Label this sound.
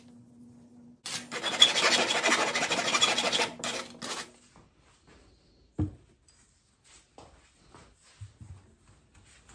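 filing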